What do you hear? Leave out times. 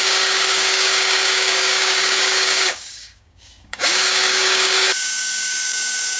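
Cordless battery drill with a small bit drilling a pilot hole into a cast-iron compressor cylinder wall.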